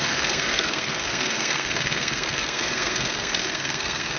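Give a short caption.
Industrial sewing machine running steadily as it stitches a leather steering wheel cover.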